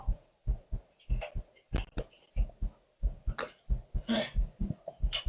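A man chewing a mouthful of food: a quick run of soft low thumps, about four a second, with a few sharp clicks.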